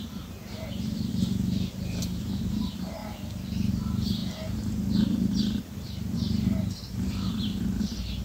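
A cat purring: a soft low hum that swells and fades with each breath, about every second or two. Faint short high chirps sound on and off over it.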